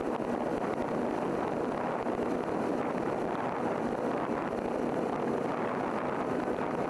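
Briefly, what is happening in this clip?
Cessna 172M's four-cylinder Lycoming O-320 engine and propeller running steadily in flight, heard from inside the cabin with rushing air noise.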